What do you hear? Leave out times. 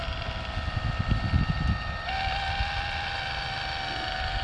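An electric motor whining steadily in two long runs. Each run starts higher and drops in pitch as it settles.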